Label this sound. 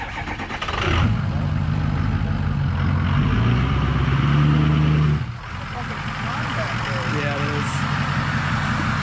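diesel truck engine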